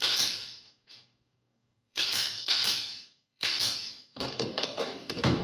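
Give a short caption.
Pneumatic staple gun firing about twenty times into foam and upholstery: each shot a sharp crack with a short hiss of air. The shots come at irregular intervals.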